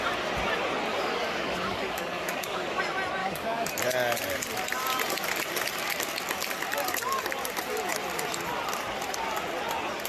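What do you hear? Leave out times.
Football stadium crowd: a dense, steady noise of many voices talking and calling out, with single shouts standing out now and then and a few scattered claps.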